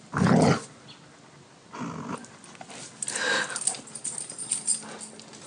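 Bearded collie gives one short, low growl with a toy in its mouth, a little under half a second in. Fainter scuffling noises follow.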